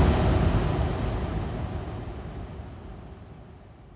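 The closing sound of a neurofunk drum and bass track dying away: a rough, noisy tail with a heavy low rumble that fades steadily to silence.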